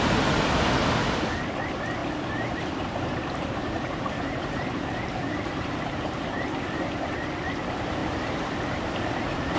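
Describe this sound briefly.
Rushing white water of mountain stream cascades and waterfalls pouring over boulders, a steady hiss. Its level and tone change suddenly several times as one stretch of water gives way to another.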